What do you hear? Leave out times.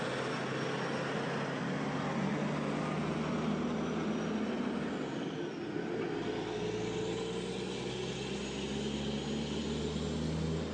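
Heavy-haulage truck towing a many-wheeled platform trailer loaded with a diesel locomotive, passing slowly.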